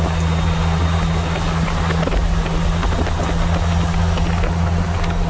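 Polaris Slingshot open roadster cruising at steady road speed: an even, low engine-and-road drone with wind rushing over the open cockpit and the microphone.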